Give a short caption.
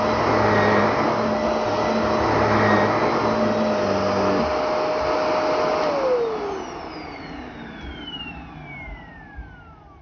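Shark upright vacuum cleaner running on carpet.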